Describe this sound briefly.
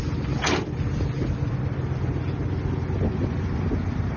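Pickup truck engine idling steadily, an even low hum.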